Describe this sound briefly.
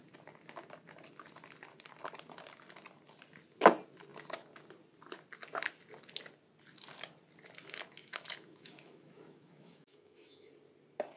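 Wet squelching and crackling of hands squeezing and kneading soaked, mushy white Purbasari bar soap thick with foam. The sounds come as a dense irregular stream of small crackles.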